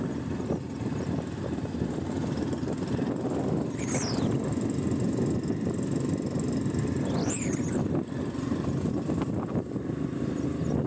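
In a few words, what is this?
engine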